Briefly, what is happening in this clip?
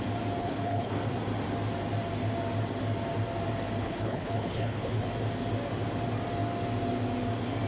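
Steady electrical machinery hum in a locomotive shed, a low drone with a thin steady whine held above it, from the overhead cranes and shed equipment.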